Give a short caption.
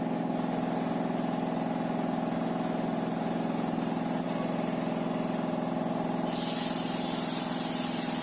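Single-cylinder 'dompeng' diesel engine running steadily, belt-driving a homemade circular saw table.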